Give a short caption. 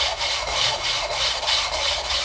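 Hand-held sharpening stone rubbed back and forth along a pair of short-track speed-skate blades clamped in a sharpening jig.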